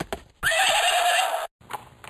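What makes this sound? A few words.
horse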